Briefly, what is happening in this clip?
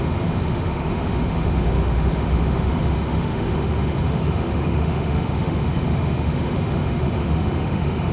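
Cabin sound of a 2002 Gillig Advantage LF30 transit bus with a Cummins ISC inline-six diesel. It runs quietly with a low rumble.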